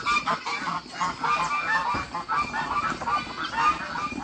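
A flock of farmyard poultry calling, many short pitched calls overlapping densely and without pause.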